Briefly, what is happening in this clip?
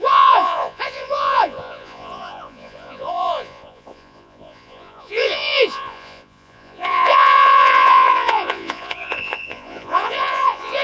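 Shouts and calls from players and spectators at a children's football match on an open pitch.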